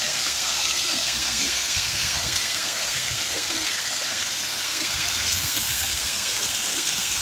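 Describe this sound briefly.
Water from a decorative rock waterfall fountain falling and splashing steadily onto stone and into its pool.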